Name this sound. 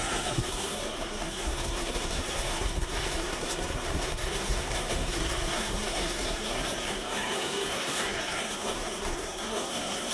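bandsaw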